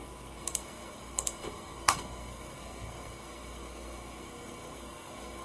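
Computer mouse clicks, a few of them in quick pairs like double-clicks, over a faint steady hum.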